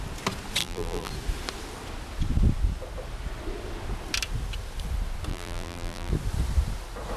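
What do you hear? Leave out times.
Wind buffeting the camera microphone: a steady hiss with several low rumbling gusts.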